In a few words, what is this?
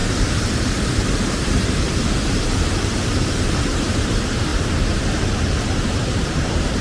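waterfall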